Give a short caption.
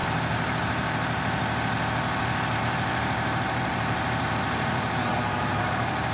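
Backhoe's diesel engine running steadily, its note shifting up and down several times, with a couple of faint knocks.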